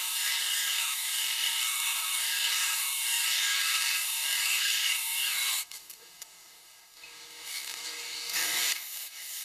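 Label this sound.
wood lathe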